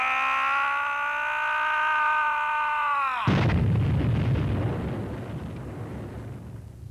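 A held whine of several stacked tones rises and then holds, cutting off abruptly about three seconds in. A sudden explosion takes its place, throwing sparks, with a deep rumble that slowly fades.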